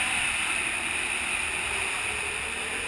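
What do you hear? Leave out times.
ATV engine running steadily while the quad is ridden along a dirt trail, mixed with a dense rushing noise.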